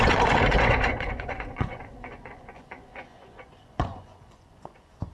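Basketball dunked through a driveway hoop: the rim and backboard take the hit and rattle loudly, dying away over about a second and a half. A few sharp knocks follow, the loudest about three and a half seconds in.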